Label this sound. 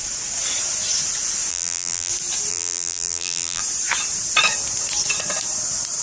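wood fire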